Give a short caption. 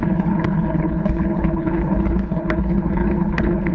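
Riding noise from a bicycle-mounted camera on a tarmac path.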